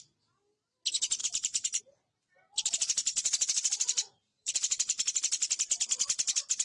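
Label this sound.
sparrow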